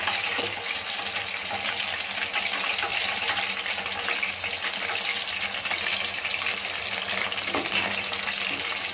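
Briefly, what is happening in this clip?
Chicken 65 pieces deep-frying in hot oil in a steel kadai.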